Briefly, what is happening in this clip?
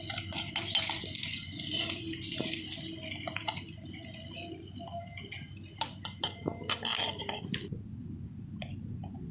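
A metal spoon scraping and clinking against small clay pots while scooping soft cooked vermicelli, with faint, quick clicks and scrapes.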